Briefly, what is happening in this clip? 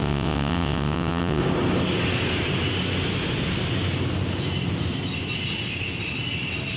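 Alsthom diesel locomotive with an MTU engine approaching and running past.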